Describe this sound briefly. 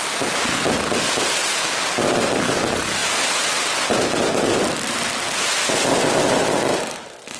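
Fireworks display: a dense, unbroken crackling from a sky full of crackling stars.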